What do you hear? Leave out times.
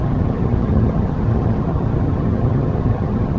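Honda Odyssey RB3 minivan being driven: a steady low rumble of road and engine noise that holds even throughout.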